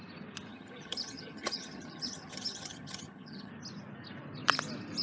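Small birds chirping repeatedly, a few short high chirps a second, over a steady low background hum. A single sharp click about four and a half seconds in.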